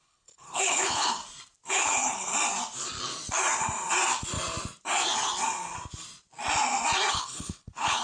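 Two dogs, a Staffordshire bull terrier and a French bulldog, play-growling while they tug over a toy. The growls come in rough bouts of about a second, with short breaks between them.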